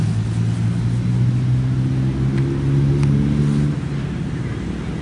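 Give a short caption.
A vehicle engine running steadily. It grows louder and rises slightly in pitch.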